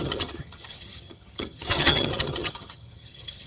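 Old Toro mower's Suzuki engine being pull-started with the choke on: two pulls of the recoil starter, each a second-long rattle of cranking, with the engine not catching.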